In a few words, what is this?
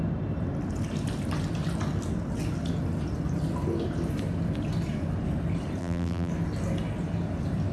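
water tap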